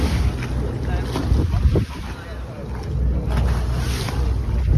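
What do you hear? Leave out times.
Wind buffeting the microphone on a moving boat, over the boat's steady low engine drone and water rushing past the hull.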